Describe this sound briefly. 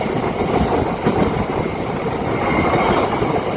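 Passenger train running at speed: the steady rumble and rattle of steel wheels on the rails, with occasional clatter over the track.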